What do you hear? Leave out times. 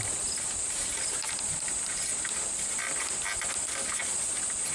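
An electrical connector on the EBCM (the ABS brake control module) being worked loose and pulled by hand: a few faint scattered clicks and rattles, with a couple of soft low thumps. A steady faint high-pitched hiss runs underneath.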